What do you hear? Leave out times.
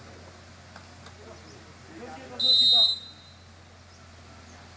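Volleyball rally: the ball is struck with a few sharp smacks while players and onlookers shout.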